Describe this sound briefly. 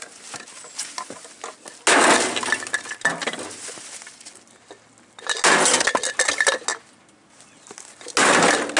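Repeated crashing and rattling of a gutted Sanyo EM720 microwave oven's sheet-metal shell being kicked and smashed apart, about ten separate blows with short pauses between.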